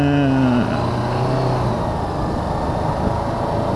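Motorcycle engine running under way. Its pitched note holds and then falls away about a second in, leaving steady wind and road noise.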